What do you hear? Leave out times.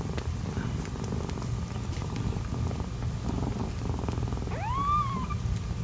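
Mother cat purring steadily while nursing her newborn kittens.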